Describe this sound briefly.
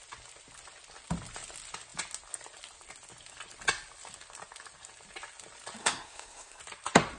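Steady sizzle of food frying in nonstick pans, with a silicone spatula scooping and scraping fried rice out of a frying pan.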